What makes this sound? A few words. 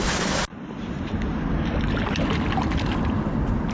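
outdoor ambience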